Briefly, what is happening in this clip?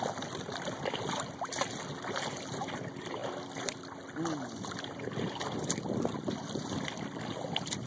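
Lake water lapping, trickling and dripping around a kayak's hull, with frequent small splashes, plinks and knocks.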